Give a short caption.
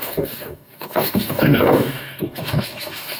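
Scattered knocks, scuffs and clicks of boots and gloved hands on the steel ladder and hopper edge of a garbage truck as someone climbs up, with bird calls among them.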